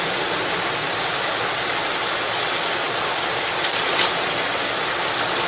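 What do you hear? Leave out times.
Steady rushing hiss of running water, with a few faint clicks now and then.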